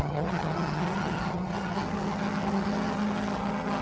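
Nissan Silvia S15 drift car's 2JZ straight-six engine heard from inside the cabin, running at a steady pitch that rises slightly about half a second in. The car is warming its tyres and its still-cool oil (67 °C).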